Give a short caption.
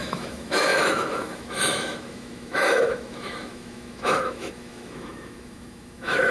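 A girl crying: a string of sharp gasping breaths and sniffs.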